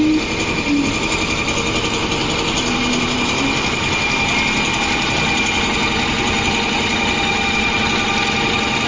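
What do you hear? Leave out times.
Computer-controlled heating-wire sewing machine running steadily, a continuous machine hum with a faint high tone.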